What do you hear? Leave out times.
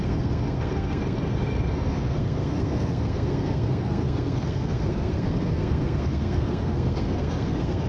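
Loud, steady rumble of a Moscow Metro train in motion.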